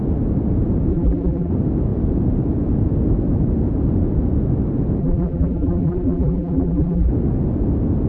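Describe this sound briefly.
Steady, unchanging low rumbling noise, an added calming ambient sound track, even throughout with no tones or rhythm.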